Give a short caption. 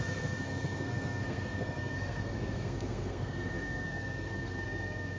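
Helicopter cabin noise in flight.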